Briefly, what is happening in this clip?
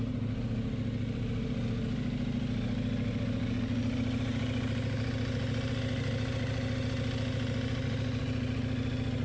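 KTM 890 Duke R's parallel-twin engine idling steadily, with no revving.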